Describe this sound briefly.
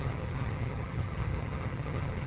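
Motorcycle riding on a highway: its engine runs under a low rumble of wind buffeting the microphone.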